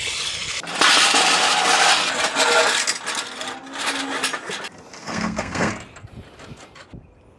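Metal parts being handled during rack assembly: rattling and scraping, loudest for a couple of seconds near the start, then a few shorter rattles and sharp clicks.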